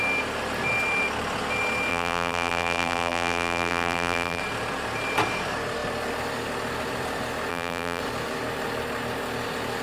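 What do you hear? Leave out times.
The Cummins 5.9-litre straight-six diesel of a 1995 Ford F800 bucket truck idles steadily.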